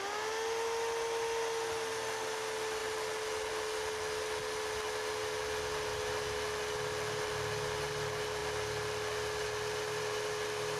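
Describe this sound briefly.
Worx corded electric chainsaw's motor running with a steady high whine.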